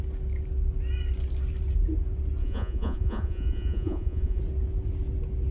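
Newborn puppies give two short, high squeaks while nursing, about half a second in and again near the middle, with a few faint clicks between. A constant low rumble and a steady hum run underneath.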